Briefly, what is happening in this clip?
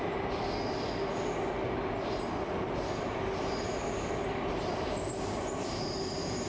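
Cabin running noise of an Alstom Metropolis C751A metro train.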